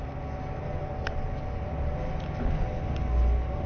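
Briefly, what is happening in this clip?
Heuliez GX 327 city bus idling at a standstill: a steady low engine hum with a constant thin whine over it and occasional small clicks.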